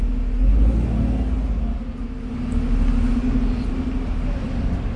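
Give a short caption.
Road traffic.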